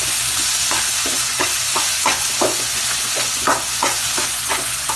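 Chopped carrots, beans and tomatoes frying in hot oil in a kadai: a steady sizzle broken by frequent sharp crackles and pops.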